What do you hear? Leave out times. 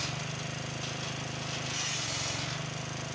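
Petrol-engine-driven circular saw with a carbide-tipped blade, its small engine running steadily while acacia logs are cross-cut into firewood rounds. Each cut is a short, harsh burst as the blade bites through the wood.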